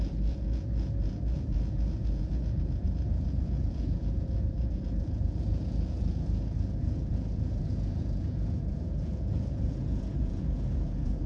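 Inside a Tatra tram under way: a steady low rumble of steel wheels on rails and running gear, with a faint steady whine over it.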